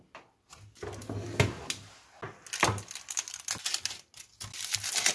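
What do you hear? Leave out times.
Kitchen handling sounds: scrapes, clicks and rustles from a silicone spatula in a saucepan, an air fryer oven's tray being pulled out, and chicken wings being coated with a brush in a glass bowl.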